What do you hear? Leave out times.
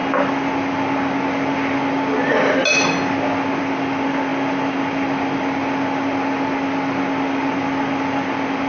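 Ceramic dishes and a metal spoon clinking and knocking together as food is served.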